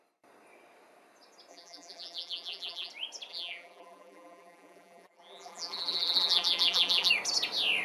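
Songbird singing two phrases, each a quick run of repeated high notes that ends in a falling flourish, over a steady outdoor background hiss. The second phrase is the louder.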